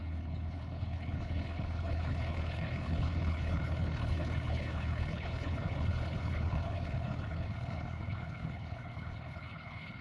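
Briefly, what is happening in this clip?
International 844S tractor's diesel engine running steadily as the tractor works a field.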